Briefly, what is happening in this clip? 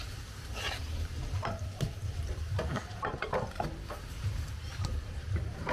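Knocks and clinks of a glass mixing bowl and kitchen utensils being handled on a table as dough is scraped out by hand.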